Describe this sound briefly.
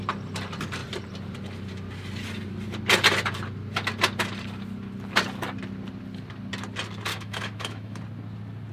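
Metal clicks and clanks of a manual RV roll-out awning being pulled open and its support arms set.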